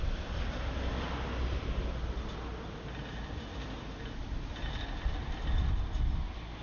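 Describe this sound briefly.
Gusty wind buffeting the microphone over a continuous low rumble.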